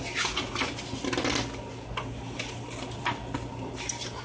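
Pages of a book being turned by hand: a series of soft paper flicks and rustles, most crowded about one and a half seconds in.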